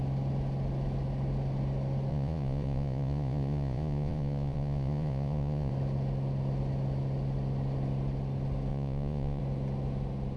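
Piston engine and propeller of a single-engine high-wing light aircraft heard from inside the cabin in flight: a loud, steady drone that holds an even pitch.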